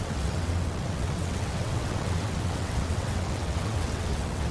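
Steady wind rumbling over the microphone with the wash of the sea along a rocky shore, an even rushing noise with no distinct events.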